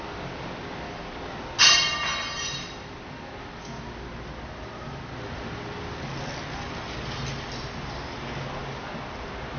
zeitraumexit, Mannheim - Kazimir Malevich, eight red rectangles
street cleaning machine, poor dog, 11 in the morning and they drink to life
Mannheim, Germany